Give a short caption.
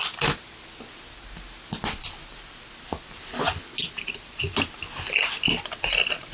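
Hands building with LEGO Technic pieces.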